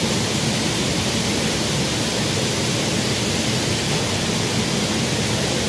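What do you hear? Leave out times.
Small stream running: a steady, even rush of flowing water.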